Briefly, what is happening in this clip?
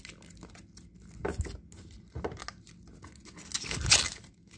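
Clear plastic wrap being torn and peeled off a small cardboard box, crinkling in irregular bursts with short pauses between, along with the box being handled.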